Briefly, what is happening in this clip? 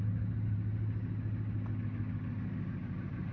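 1998 Ford F-150 pickup's engine idling steadily, an even low exhaust burble.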